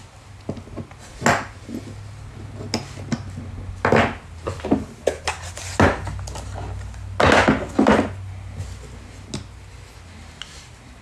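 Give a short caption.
Small metal clicks, scrapes and knocks of an opened combination padlock's internal parts being handled and pressed back together.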